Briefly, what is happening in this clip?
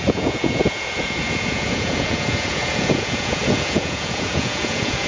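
1999 Chevy van's engine idling steadily, heard over the open engine bay, with a thin steady whine above the running noise.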